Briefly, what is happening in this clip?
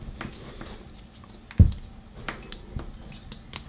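Small clicks and scrapes of a plastic pry tool working under the spot-welded metal strips on a lithium-ion battery pack's cells.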